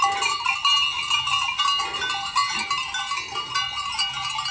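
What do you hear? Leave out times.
Many sheep bells ringing and clanking together without a break as a flock of Alpine sheep grazes and moves along.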